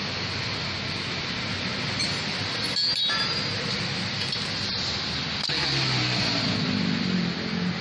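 Small steel valve-train parts from a Yamaha R15 cylinder head clinking against each other and the metal head as they are handled, with a short cluster of clinks about halfway through. A louder low hum comes in about five seconds in, over steady background noise.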